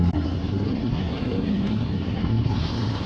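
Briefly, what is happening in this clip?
A steady low motor hum.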